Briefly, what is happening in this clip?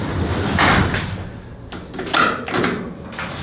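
Sectional garage door being handled: scattered knocks and clicks.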